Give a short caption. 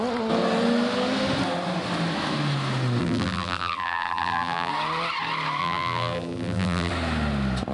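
Rally car engines revving hard through the gears as the cars pass at stage speed, the pitch climbing and dropping again and again.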